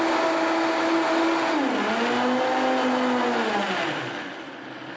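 High-performance countertop blender motor running at high speed, blending kale, fruit and water into a smoothie. Its pitch drops sharply about one and a half seconds in and runs lower. It then winds down and stops near the end.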